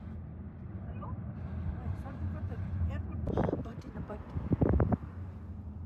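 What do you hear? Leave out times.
Steady low road and engine rumble of a moving car, heard from inside the cabin.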